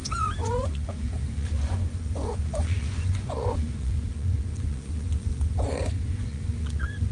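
Kittens mewing, with a few thin, wavering high cries in the first second and one more near the end, over a cat's steady low purring.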